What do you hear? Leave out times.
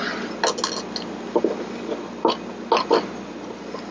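Small plastic and metal parts of a Mr. Christmas merry-go-round's turntable drive being fitted together by hand.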